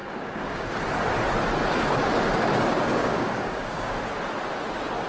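Ocean surf washing onto a sandy beach. The rush of the waves builds to its loudest about halfway through, then eases slightly.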